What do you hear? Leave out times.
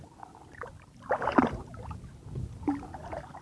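Shallow seawater sloshing and splashing close to the microphone, in irregular surges, as a wading angler brings in a hooked fish.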